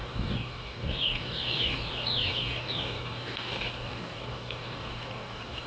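A songbird singing a quick run of about a dozen down-slurred whistled notes lasting about two seconds, followed by a few fainter single chirps. A single sharp click sounds about halfway through.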